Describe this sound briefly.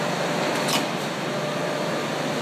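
Butler metal planer running as it cuts dovetails in forging saddles.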